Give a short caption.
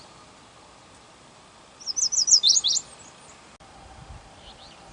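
Chestnut-sided warbler singing: three short phrases of rapid, high notes, the third and loudest ending in an emphatic downslurred note.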